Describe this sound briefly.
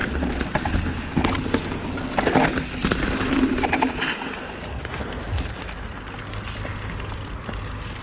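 Hardtail mountain bike rolling over a dirt and gravel path: tyres crunching, the bike rattling over bumps, and wind on the microphone.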